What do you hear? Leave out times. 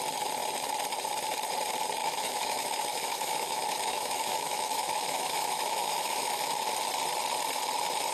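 Early-1970s Letizia Espresso aluminium moka pot on a gas burner brewing: a steady gurgling, hissing rush as the coffee is forced up. It grows louder and slowly rises in pitch, with worn gaskets and no cap on the porcelain top letting it leak and spit.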